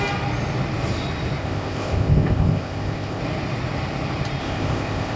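Steady low mechanical hum of outdoor urban background noise, with a brief louder rumble about two and a half seconds in.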